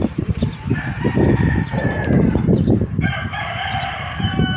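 A rooster crowing: a shorter call about a second in, then one long, held crow near the end, over a choppy low rumble.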